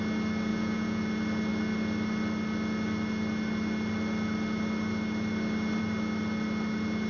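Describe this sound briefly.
BEKO WMY 71483 LMB2 washing machine's ProSmart Inverter motor and drum spinning at high speed in the final spin of a rinse cycle: a loud, steady hum.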